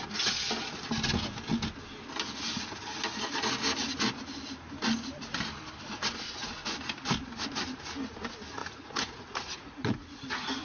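Wooden shower-room wall panel scraping and knocking against the van's interior as it is worked into place. Irregular knocks throughout, the sharpest about nine and a half seconds in.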